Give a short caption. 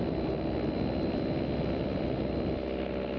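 Powered paraglider (paramotor) engine and propeller running loudly in flight, heard close up with rushing air. The engine speed rises and falls a couple of times, and the pitch climbs and drops with it.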